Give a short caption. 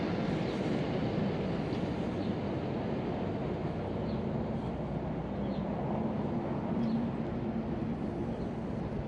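Steady vehicle rumble.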